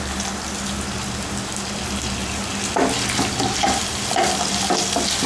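Small onions (shallots) and curry leaves sizzling in hot oil in a nonstick pan. From about halfway in, a wooden spatula stirs them, knocking and scraping against the pan several times.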